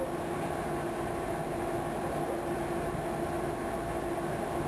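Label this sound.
machinery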